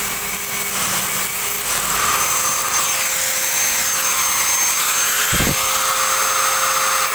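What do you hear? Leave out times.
Handheld electric angle grinder running and grinding the edge of a 5 mm acrylic sheet.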